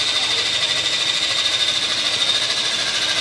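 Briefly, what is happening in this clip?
Electric 450-class RC helicopter (Tarot 450) running on the ground with its main rotor turning: a steady high motor-and-gear whine.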